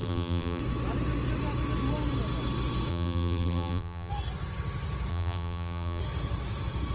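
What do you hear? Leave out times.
A vehicle engine idling with a steady low hum under indistinct voices.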